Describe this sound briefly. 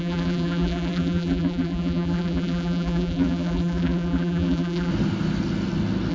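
A John Deere 7820 tractor's diesel engine running steadily under load while it pulls a Bednar MZ 6000 trailed mulcher, whose rotors shred the pasture grass.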